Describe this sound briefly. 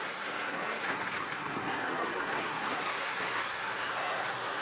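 Lionel O-gauge toy train running on the layout's track: a steady mechanical running noise with dense fine clicking.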